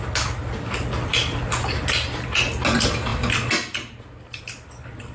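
Metal chopsticks and spoons clicking against bowls during a meal, a quick run of sharp clinks. A low steady hum underneath drops away about three and a half seconds in.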